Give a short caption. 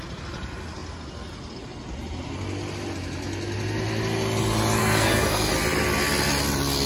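Motorcycle engine passing close by.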